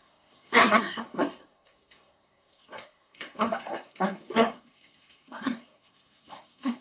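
Domestic ducks quacking in a string of short, loud calls while they feed.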